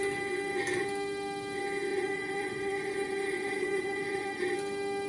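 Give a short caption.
Steady electrical hum from the powered-up Sperry AD-300C attitude director indicator and its synchro transmitter drive.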